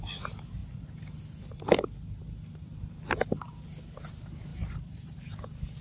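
Scattered clicks and knocks of a baby monkey handling and biting food, over a steady low hum, with the loudest knock about two seconds in.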